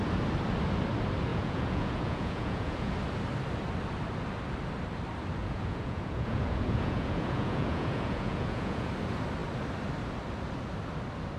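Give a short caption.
Ocean surf breaking and washing up the beach, a steady rushing that swells and eases in slow surges.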